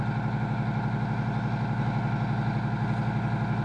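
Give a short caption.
Type 90 tank's V10 two-stroke turbodiesel engine idling steadily and heavily.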